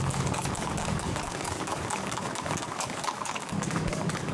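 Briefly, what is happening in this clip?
Hooves of several gaited horses clip-clopping rapidly on asphalt as they singlefoot along a paved road, a dense run of overlapping hoofbeats, with a steady low hum underneath.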